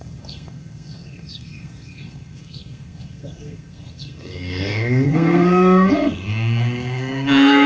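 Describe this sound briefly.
A cow mooing.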